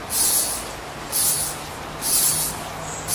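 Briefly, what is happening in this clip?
Outdoor wildlife calls.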